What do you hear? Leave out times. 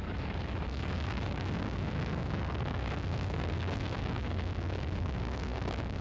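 Ariane 5 rocket's solid boosters and main engine firing at liftoff.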